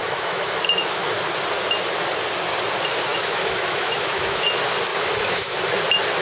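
Mountain river rushing over boulders: a steady rush of water that grows slowly louder, with short high chirps repeating every second or so.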